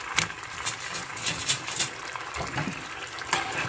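Thick, cornstarch-thickened sauce bubbling in a frying pan around chicken wings, with scattered small clicks and scrapes from a spatula as the wings are stirred through it.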